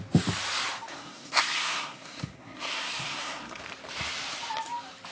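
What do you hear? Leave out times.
A long latex balloon being blown up by mouth: several long, breathy blows of air into it, with short pauses for breath between them.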